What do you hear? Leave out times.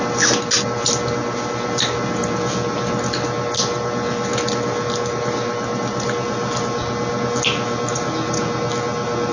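Wet, close-up mouth sounds of someone sucking and biting lemon wedges: scattered short smacks and slurps.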